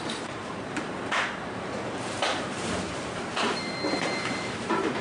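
Commercial kitchen noise: steady background noise broken by three sharp knocks about a second apart, and a high steady beep lasting about a second in the later half.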